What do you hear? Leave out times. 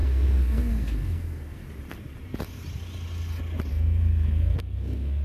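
Work truck driving, heard from its open cargo bed: a steady low rumble of engine, road and wind on the microphone.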